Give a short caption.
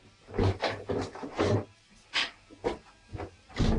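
A run of sharp knocks and thuds from a refrigerator door being pulled open and swung shut and things being handled inside it.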